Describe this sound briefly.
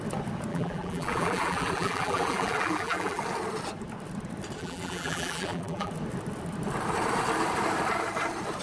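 Band saw running with a steady hum, crosscutting a narrow wooden strip into short blocks.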